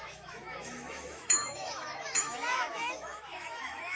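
A crowd of children shouting and chattering, with many voices overlapping and two sudden sharp sounds about a second and a half and two and a half seconds in.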